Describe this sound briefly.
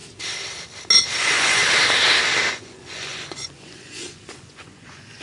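A cat eating from a stainless steel food bowl, the bowl clinking and knocking.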